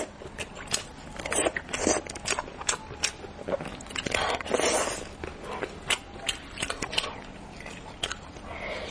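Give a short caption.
Close-miked eating of spicy braised ray (devil fish): wet chewing and biting, with many short sharp clicks and smacks and a few longer, louder bursts.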